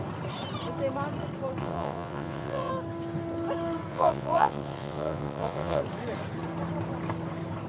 Nida, Lithuania - End of the middle peer
Recordist: Anita Černá.
Description: Recorded at the end of the peer on a sunny day. People on a boat talking, dog barking, water, birds and the sound of a boat floating. Recorded with ZOOM H2N Handy Recorder.